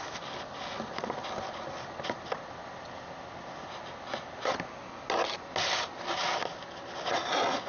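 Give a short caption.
Handling noise on the recording device.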